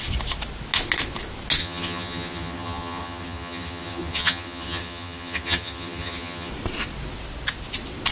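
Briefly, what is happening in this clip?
Small plastic clicks and light scratching from a tight-fitting N gauge model railcar body shell being worked off its chassis by hand, with wedged cocktail sticks.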